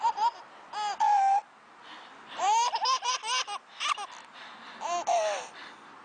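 A baby laughing in short, high-pitched bursts, in three spells, dying away about five seconds in.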